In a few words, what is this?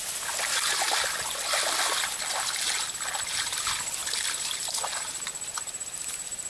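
footsteps in water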